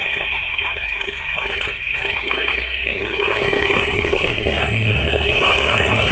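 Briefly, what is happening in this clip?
Sonalika RX 47 4WD tractor's diesel engine running under load as it drags a five-tine plough through the soil.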